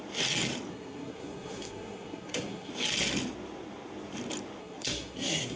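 A die-cast Hot Wheels toy car rolled back and forth on a tabletop, its small plastic wheels whirring, three short rolls each beginning with a light click.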